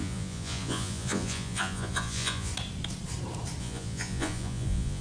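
A dozen or so light, irregular clicks and taps over a low steady hum, the sound of small things being handled and shifted close to the microphone.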